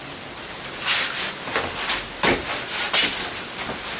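A large wooden wall board being lifted off and handled: a soft scrape and a few light knocks of wood, two of them sharper near the middle.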